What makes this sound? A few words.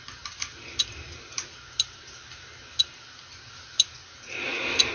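clicking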